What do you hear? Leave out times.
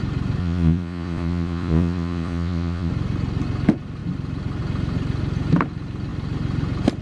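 A John Deere tractor's engine idling steadily.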